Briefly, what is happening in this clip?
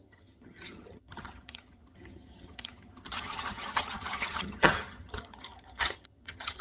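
Zip-top plastic bag crinkling and rustling in bursts as a whole chicken in marinade is handled inside it and the bag is pulled open.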